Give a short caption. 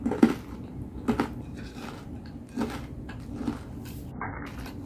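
Close chewing and crunching of crispy three-flavour salad with crispy fried fish, crispy pork and pork rinds.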